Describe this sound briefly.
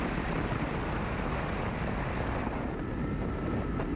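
Steady wind rush buffeting the microphone of a 2015 Yamaha FJ-09 motorcycle ridden at a constant speed, with the bike's three-cylinder engine running underneath.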